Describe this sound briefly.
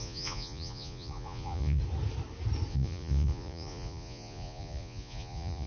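Birds calling from the riverside vegetation.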